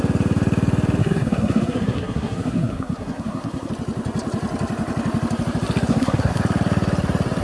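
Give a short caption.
Motorcycle engine running while riding.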